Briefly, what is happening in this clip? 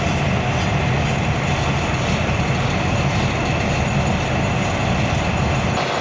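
Steady heavy-machinery noise from the Pezzolato PTH 900 drum chipper's IVECO six-cylinder engine running, with an excavator working at its infeed.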